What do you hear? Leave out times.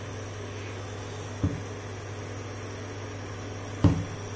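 Hand-pressed plunger vegetable chopper pushed down again and again to chop sliced red onion.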